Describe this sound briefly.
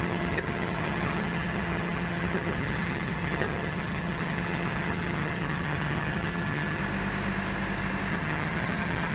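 RK55 compact tractor's diesel engine running steadily at low revs as the tractor moves up to the pallet stack.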